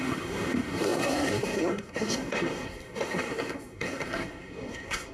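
Ceramic plates sliding and scraping on a wooden tabletop, with a few sharp clinks of dishes or cutlery.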